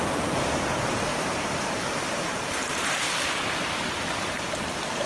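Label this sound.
surf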